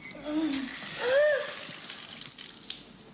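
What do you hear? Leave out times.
A soda can being opened, clinking.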